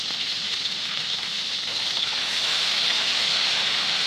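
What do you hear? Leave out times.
Snakehead fish deep-frying in a pan of hot oil.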